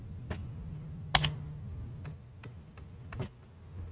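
Four faint, sparse clicks of computer keys, the loudest about one and a half seconds in.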